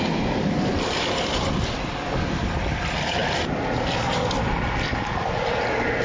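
Wind buffeting the microphone over small waves lapping against a rocky shoreline, with brief splashing as a stingray is hauled up out of the shallows about three seconds in.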